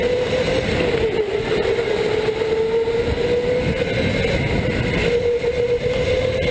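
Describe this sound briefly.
Electric go-kart motor whining, its pitch climbing with speed and dropping sharply several times as the kart slows for corners, over steady wind and tyre rush on an onboard microphone.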